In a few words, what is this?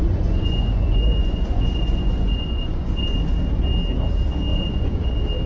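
forklift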